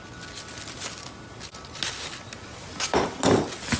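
Small crafting handling sounds: wire cutters snipping a pipe cleaner amid faint rustling of plastic deco mesh. Two sharper clicks or knocks come about two and a half seconds in.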